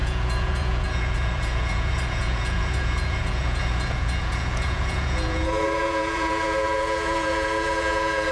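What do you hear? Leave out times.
An approaching diesel switcher locomotive over a steady low rumble.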